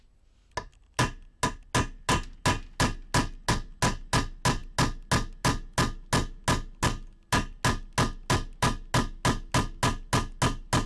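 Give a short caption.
Hammer striking a steel drift set in a cylinder head's valve guide bore, driving the valve guide.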